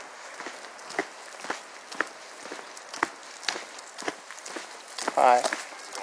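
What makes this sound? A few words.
footsteps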